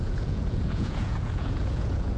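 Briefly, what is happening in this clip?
Wind buffeting the microphone of a skier moving downhill, a steady low rumble, over the hiss and scrape of skis sliding across packed, chopped-up snow.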